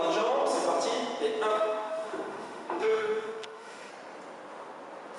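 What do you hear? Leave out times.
Speech.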